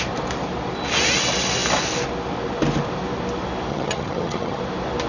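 DeWalt cordless drill-driver running for about a second, backing a screw out of a chainsaw's plastic side cover, followed by a few light clicks.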